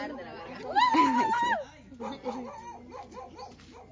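Several women's voices chattering, with a loud, high, drawn-out call about a second in that lasts under a second.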